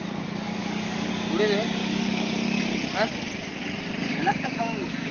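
A boat motor running steadily, a low hum, with a few faint distant voices over it. The sound drops out for a moment near the end.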